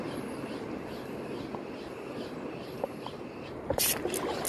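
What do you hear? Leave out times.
Steady outdoor wind and water noise while a small Ryobi HPX 1000 spinning reel is cranked to retrieve a lure.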